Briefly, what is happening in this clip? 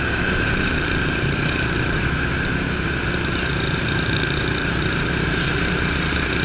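Motorcycle engine running as the bike rides through city traffic, heard from a camera mounted on the bike.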